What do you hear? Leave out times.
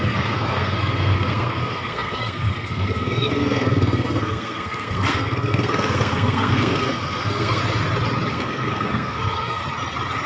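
Vehicle engines idling and creeping in a slow traffic queue, the nearest a pickup truck right alongside, with a steady low hum.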